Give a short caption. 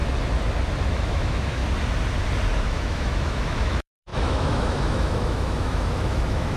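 Athirappilly Waterfall's steady rushing roar, heavy in the low end.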